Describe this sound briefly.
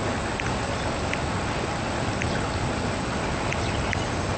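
Small birds chirping in short, high calls over a steady outdoor hiss.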